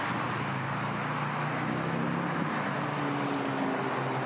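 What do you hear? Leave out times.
Steady roar of heavy freeway traffic.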